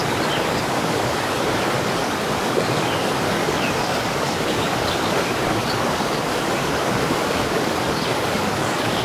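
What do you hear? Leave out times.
Waterfall rushing steadily, water pouring down a tall rock face onto boulders, an even sound without breaks. Faint short high chirps come and go over it.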